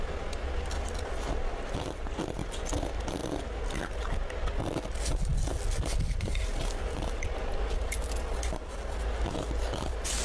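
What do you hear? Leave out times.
A metal spoon scraping and scooping through a bowl of crushed ice, with dense, irregular crackling and crunching of ice throughout. A steady low hum runs underneath.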